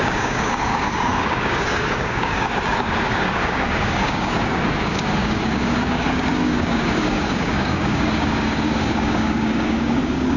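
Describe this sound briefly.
Diesel garbage trucks driving along a street: an engine pulling away with its tone rising and dropping several times as it shifts up through the gears.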